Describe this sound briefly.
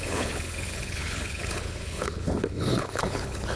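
BMW touring motorcycle moving off slowly, its engine a low steady rumble.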